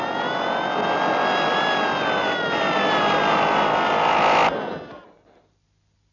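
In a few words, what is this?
race car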